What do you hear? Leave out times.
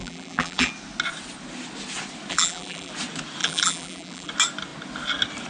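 Metal spoon clinking and scraping against a ceramic plate while mixing chopped jackfruit seeds with chili, onion and salt.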